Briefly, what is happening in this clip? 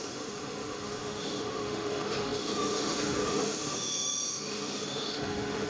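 An Abrasive Machine Tool Co. 3B surface grinder runs with a steady motor and spindle hum while its 12-inch wheel grinds a steel knife blank in passes.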